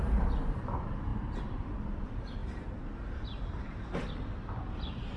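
Windy street ambience: a steady low rumble of wind on the microphone mixed with traffic noise, with short high chirps about once a second and a single sharp click about three and a half seconds in.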